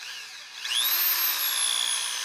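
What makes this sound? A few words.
electric drill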